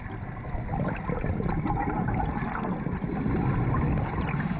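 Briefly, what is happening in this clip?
Scuba diver breathing through a regulator, heard underwater through the camera housing.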